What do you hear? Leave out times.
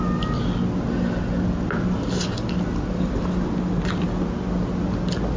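A man eating tandoori fish by hand: soft chewing and mouth sounds with scattered small clicks and smacks.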